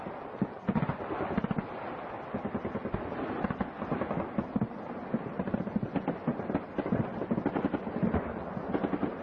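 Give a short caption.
Gunfire.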